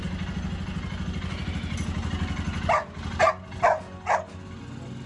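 Royal Enfield Himalayan's single-cylinder engine idling with a steady low thump. About two and a half seconds in, the engine falls quieter and a dog barks four times, about two barks a second.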